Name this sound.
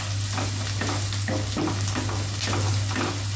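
frying food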